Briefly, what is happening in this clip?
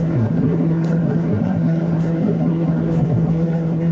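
Jet airliner engines heard inside the cabin at high power during the takeoff roll and climb-out.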